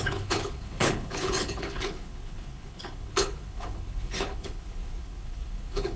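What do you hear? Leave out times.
Hand tools and metal bike parts being handled: scattered clicks and clanks.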